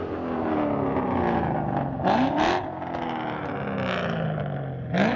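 Ford Shelby GT500's supercharged V8 revved hard three times; each rev climbs quickly, then the engine pitch falls back.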